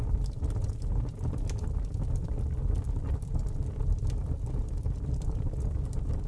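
Wood fire burning in a brick fireplace: irregular small crackles and pops from the logs over a steady low rushing noise.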